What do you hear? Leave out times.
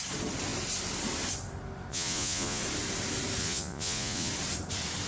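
Air spray gun spraying paint onto car panels, a steady hiss that starts and cuts off sharply each time the trigger is pulled and released.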